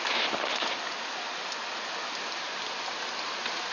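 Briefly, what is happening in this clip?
Heavy tropical-storm rain pouring down.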